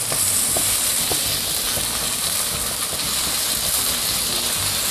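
Plant-based chicken skewers sizzling steadily on a hot oiled grill, with a few faint pops.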